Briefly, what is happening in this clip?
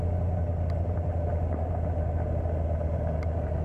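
Honda CB650F's inline-four engine running at low, steady revs while riding slowly down a gravel track, with gravel crunching under the tyres and a few small stone ticks.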